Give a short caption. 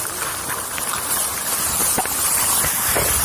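Wet grass and leafy shrubs rustling and scraping against the camera in many quick brushes as someone pushes along a narrow overgrown trail on foot.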